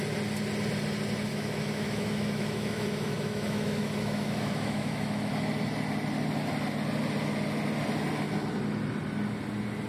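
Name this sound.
diesel generator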